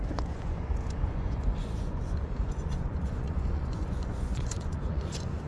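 Steady low rumble, with a few light clicks and knocks as a fishing rod and spinning reel are handled and the rod butt is set down on rock.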